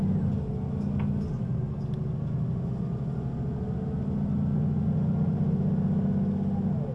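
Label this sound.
bus engine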